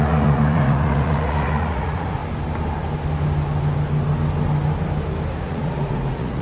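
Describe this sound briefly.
Small camera drone's propellers humming steadily in a low, multi-toned drone.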